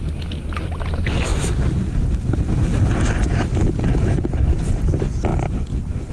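Wind buffeting the microphone as a strong, uneven low rumble, with scattered rustles and clicks of handling.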